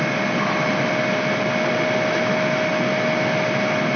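Steady background hiss of room and microphone noise, carrying a faint steady tone throughout, with no other sounds.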